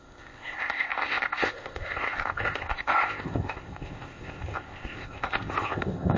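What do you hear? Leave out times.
Grass rustling and scraping against a model rocket body and its onboard keychain camera as it lies in the grass after landing.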